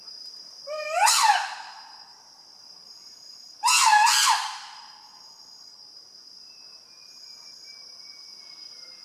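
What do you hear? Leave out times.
Steady high-pitched drone of rainforest insects.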